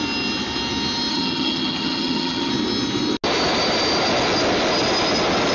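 Jet turbine running with a steady whine over the rush of its airflow. About three seconds in, this cuts off abruptly to a louder, rushing small model jet turbine on a test stand, its high whine slowly rising in pitch.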